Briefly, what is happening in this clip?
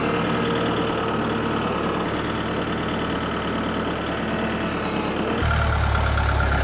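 Kubota compact tractor's diesel engine running steadily while it works a front loader.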